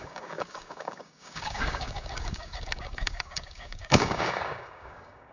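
A rooster pheasant flushing, wings beating and cackling, then a single shotgun blast about three and a half seconds in, loud with a short echoing tail, that brings the bird down.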